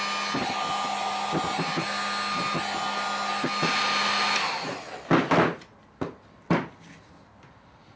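Handheld electric heat gun blowing steadily with a high whine, softening a plastic snowmobile hand grip so its end can be folded over. A little past halfway it is switched off and winds down, followed by a few sharp knocks and handling sounds.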